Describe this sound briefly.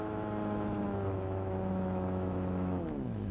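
GP123 petrol engine of a large radio-controlled Laser aerobatic model airplane, heard onboard, running at high throttle.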